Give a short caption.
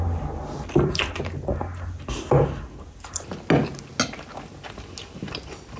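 Metal spoon clinking and scraping against a ceramic plate, mixed with chewing.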